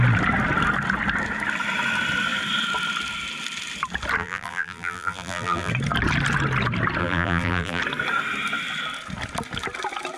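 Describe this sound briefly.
Scuba diver breathing through a regulator underwater. A hissing inhale alternates with a low rushing gurgle of exhaled bubbles.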